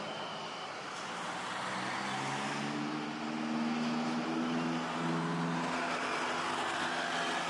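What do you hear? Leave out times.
Airbus A320 jet engines running as the airliner rolls out along the runway after landing.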